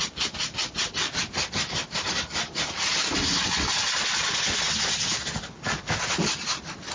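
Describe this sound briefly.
A crumpled paper towel rubbed quickly back and forth over a paper journal page, wiping back excess wet spray paint.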